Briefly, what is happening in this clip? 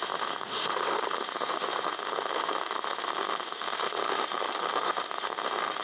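Semi-automatic MIG/MAG welding arc burning continuously, 1.6 mm wire being laid into 3 mm steel: a steady hiss thick with fine crackling.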